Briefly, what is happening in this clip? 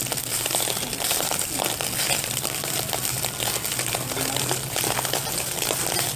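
Food frying in hot fat: a steady sizzle with many small crackles and pops.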